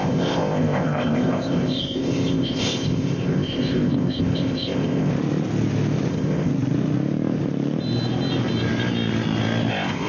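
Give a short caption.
Several small single-cylinder motorcycles, Honda Groms and pit bikes, running and revving together as they ride past, their engine notes rising and falling and overlapping.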